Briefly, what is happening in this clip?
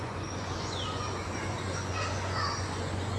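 Small birds chirping now and then, short high calls scattered through, over a steady low hum.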